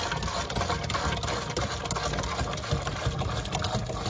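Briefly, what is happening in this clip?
Small motorized sprayer pump running steadily with liquid spraying out, as used to spray sheep with tick treatment.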